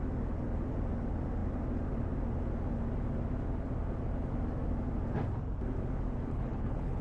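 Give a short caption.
Fishing boat's engine idling with a steady hum over wind and water noise.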